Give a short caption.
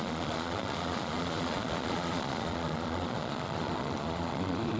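Engines of a fleet of outrigger fishing boats running steadily offshore, mixed with small surf washing in and wind on the microphone.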